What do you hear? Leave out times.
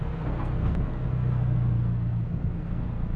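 Toyota Hilux engine running steadily at low speed, with tyre noise from a dirt track, heard from outside the vehicle.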